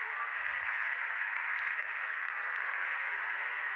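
Steady, even static hiss, like an untuned radio, holding at one level throughout.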